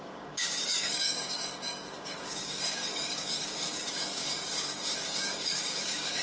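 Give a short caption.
Wire whisk beating powdered sugar into warm milk in a saucepan for a glaze: a fast, steady scratching of the wires against the pan, broken by a few short pauses.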